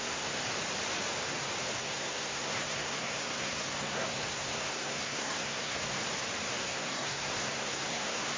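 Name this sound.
fountain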